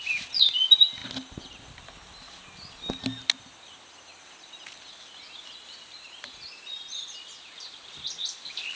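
Several birds chirping and singing, loudest about half a second in and again near the end. A few short knocks and rustles come between a half and three seconds in.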